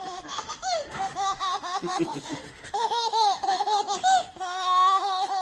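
Baby boy laughing hard in quick repeated high-pitched bursts, with one longer held squeal near the end.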